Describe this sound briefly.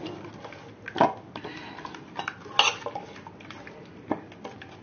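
Gram-flour batter being mixed by hand in a stainless-steel bowl: soft stirring with irregular clinks and knocks of fingers against the steel.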